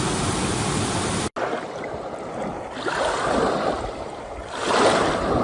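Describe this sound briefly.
Mountain stream rushing over granite boulders, a steady even roar of water.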